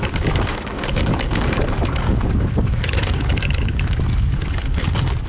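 Pit bike's small single-cylinder engine running while riding a bumpy dirt trail, with wind buffeting the on-board microphone.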